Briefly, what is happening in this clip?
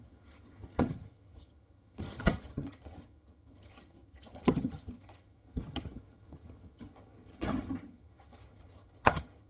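A cardboard helmet box being opened by hand: flaps and inner cardboard inserts bent back and pulled out, with scraping, rustling and a string of sharp knocks.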